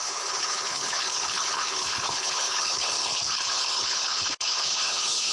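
Boiled minced beef and its wet cooking liquid poured into hot ghee, sizzling with a steady hiss. The sound drops out for an instant about four and a half seconds in, then carries on slightly louder.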